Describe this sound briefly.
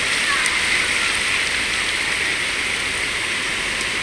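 Steady rush and slosh of shallow water being stirred as a metal detector's search coil is swept back and forth through it.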